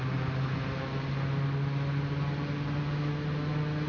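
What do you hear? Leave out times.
Cessna C208 Caravan's PT6A turboprop engine running with its new five-bladed propeller turning.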